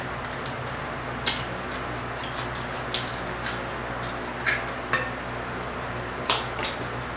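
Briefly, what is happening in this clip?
Close-up eating sounds of fried croaker being nibbled off the bone.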